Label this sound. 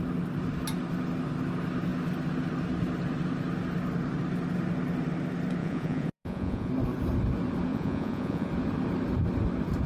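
hum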